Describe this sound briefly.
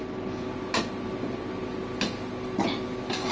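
Steel slotted spoon clinking and scraping against a black kadai while bread pieces are stirred into the masala, with about a dozen irregular knocks over a faint steady hum.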